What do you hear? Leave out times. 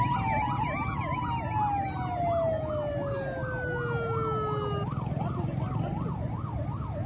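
Several emergency sirens from a passing police convoy sound together. Fast warbling yelps overlap slow wails that rise and fall.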